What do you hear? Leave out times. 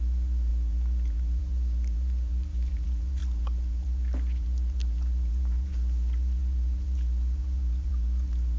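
Steady low electrical hum with a few faint, scattered clicks.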